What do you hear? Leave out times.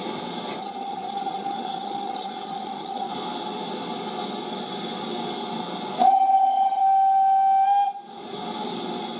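Steam locomotive standing with steam hissing steadily.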